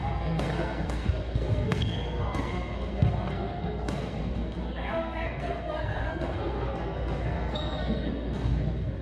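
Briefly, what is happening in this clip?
Badminton rallies: sharp taps of rackets striking shuttlecocks, many of them at irregular intervals, over a background of players' voices in a large gym hall.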